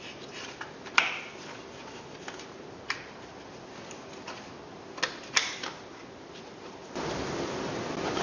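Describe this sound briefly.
Scattered plastic clicks and snaps as the tabs of a Honda Civic door armrest and switch panel are pried apart by hand.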